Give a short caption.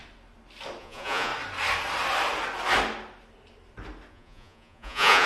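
A trowel scraping tile adhesive across a wall, spreading and combing it. There are two long strokes.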